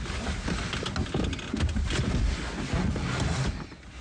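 Rustling and irregular soft knocks and clicks of a person moving about inside a car, clothing brushing and bumping against the seats and centre console.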